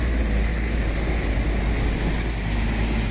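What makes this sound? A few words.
bus engine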